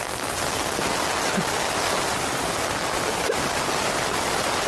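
Heavy rain falling steadily, an even hiss, with two brief louder sounds standing out over it.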